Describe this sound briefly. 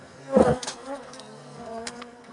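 Honeybees buzzing in numbers around open hives, a steady hum throughout.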